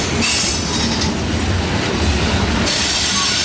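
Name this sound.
freight train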